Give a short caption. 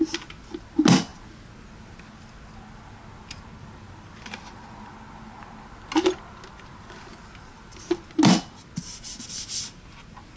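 A glass-bodied electric kettle being handled: scattered sharp clicks and taps from its plastic flip lid and the hands on the kettle.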